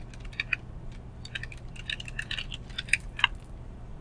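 Computer keyboard being typed on: quick, irregular keystrokes, with two louder key presses about three seconds in.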